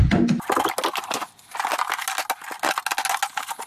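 A workshop dust extractor being opened to empty it: a heavy thump at the start, then a quick run of plastic clicks, clacks and rattles as the stacked cases and the lid are handled.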